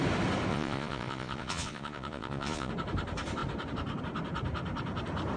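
Dog panting in quick, steady breaths with its mouth open.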